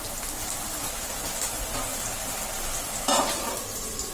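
Prawn roast sizzling in a pot as it is stirred with a wooden spatula, cooking down until the water dries off and the oil separates. Near the end a metal lid clanks onto the pot twice, the second time louder and ringing.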